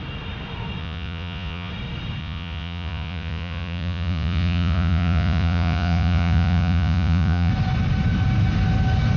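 Jet airliner's engines spooling up: a whine that slowly rises in pitch over a heavy low rumble, growing louder about four seconds in and then holding steady.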